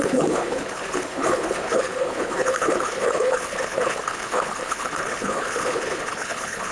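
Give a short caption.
Muffled underwater sound heard through a submerged camera: a steady rush of water.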